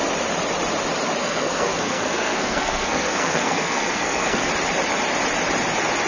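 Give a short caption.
A river's flowing water, a steady, even rush, with a few brief clicks.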